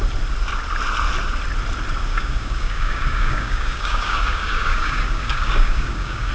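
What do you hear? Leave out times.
Wind buffeting the microphone with a steady low rumble, over water lapping and splashing against a canoe as it is paddled through choppy lake water.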